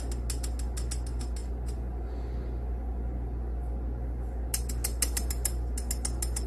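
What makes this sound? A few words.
scoopula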